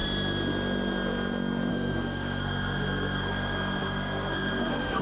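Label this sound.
air drill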